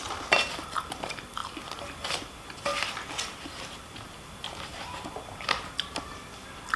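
Cutlery clinking and scraping against a plate while eating: irregular short clinks, a few of them ringing briefly.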